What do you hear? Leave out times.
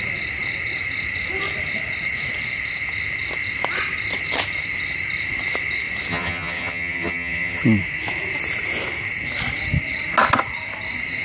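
Night chorus of crickets and other insects.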